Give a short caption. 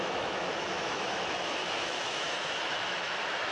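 Jet engines of a Boeing 737-800 (CFM56-7B turbofans) running at low taxi power as the airliner rolls slowly past at close range: a steady whine over a rushing hiss.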